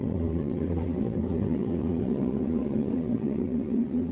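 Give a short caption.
Sightseeing boat's engine running steadily while moored at the pier, a constant low drone with a steady hum.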